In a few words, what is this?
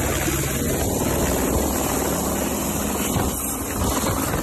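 helicopter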